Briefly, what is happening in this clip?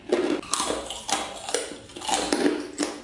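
Frozen matcha green-tea ice being bitten and chewed.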